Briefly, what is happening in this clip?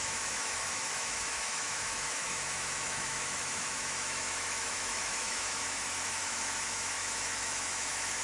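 Kewande touchless automatic car wash machine running through a wash cycle: a steady hiss of high-pressure water jets spraying the car, over the even hum of the machine's pump motor.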